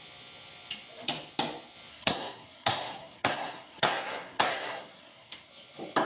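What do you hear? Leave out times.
Claw hammer nailing the backrest onto a mango-wood bench.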